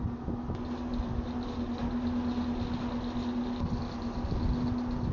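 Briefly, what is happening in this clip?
Ski lift ride: a steady mechanical hum over a low rumble.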